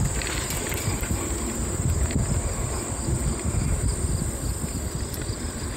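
Steady high drone of insects in the trailside grass and trees, over the low rumble and occasional light knocks of a bicycle rolling along a paved trail.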